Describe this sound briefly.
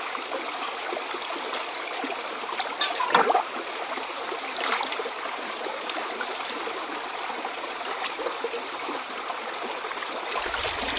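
A shallow stream running over rocks, a steady rush of water. A few brief louder noises break in.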